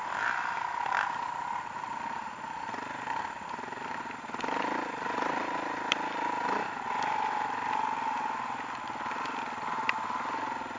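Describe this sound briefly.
Dirt bike engine running steadily under way on a muddy trail, its note rising and falling a little.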